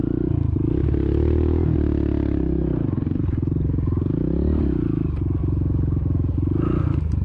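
Kawasaki KLX140L's single-cylinder four-stroke engine heard close up from the rider's seat, running hard with its pitch rising and falling as the throttle is worked, with clear dips about one and a half and four seconds in.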